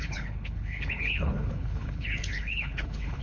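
Small songbirds chirping: short chirps in clusters, coming a few times over a steady low background rumble.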